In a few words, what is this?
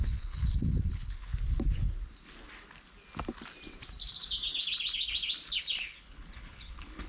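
bird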